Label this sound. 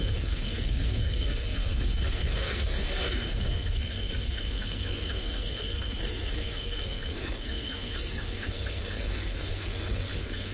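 wind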